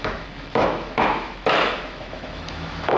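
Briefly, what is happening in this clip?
Sharp knocks and taps on a hard worktop during leatherwork: a handful of separate strikes.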